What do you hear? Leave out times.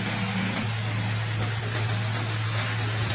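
Mixed vegetables sizzling gently in mustard oil in a pan, a steady frying hiss, with a few light clicks of a wooden spatula against the pan.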